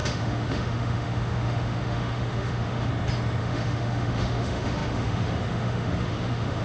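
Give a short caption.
New York City Subway R211 train approaching, a steady low rumble from the tracks with a few faint high ticks and squeaks over it.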